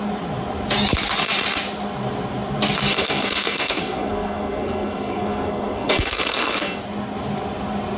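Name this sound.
MIG welder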